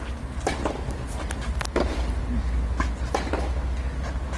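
A tennis rally on a clay court: sharp pops of rackets striking the ball back and forth. The two loudest hits come about two and a half seconds apart, with fainter hits and bounces in between.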